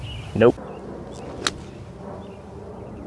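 A golf club striking a ball about one and a half seconds in: a single sharp click on a short approach shot.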